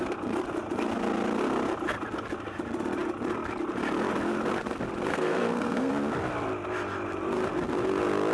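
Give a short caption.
Dirt bike engine heard close up from the riding bike, its revs rising and falling again and again as the throttle is worked over rough, rocky single-track trail.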